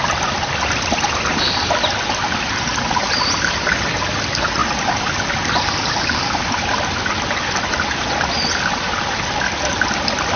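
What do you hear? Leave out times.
Small creek trickling over stones: a faint, steady rush of running water.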